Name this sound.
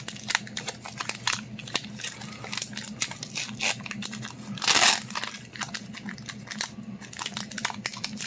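foil wrapper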